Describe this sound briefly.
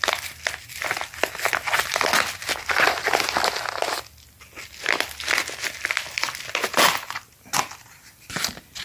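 Plastic mailing envelope crinkling and rustling in irregular bursts as it is handled and opened and a package is pulled out of it.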